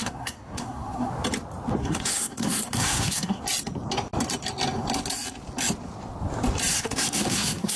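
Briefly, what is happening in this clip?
Small metal hardware being fitted with a wrench: irregular clicks, rattles and scrapes of nuts, bolts and a wrench against the spreader's steel handle and pivot bracket. The bolts are only being snugged, not cranked down.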